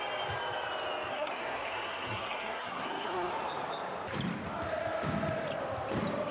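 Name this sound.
ball bouncing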